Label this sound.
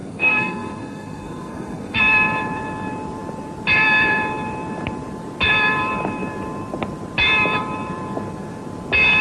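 church bell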